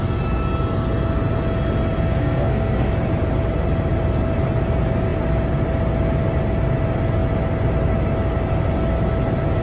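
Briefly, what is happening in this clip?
Helicopter engine and rotor noise heard from inside the cabin in flight.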